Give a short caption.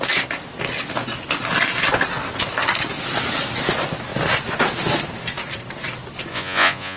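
Velcro straps on a carport's canvas cover being ripped open and fastened around the metal frame poles.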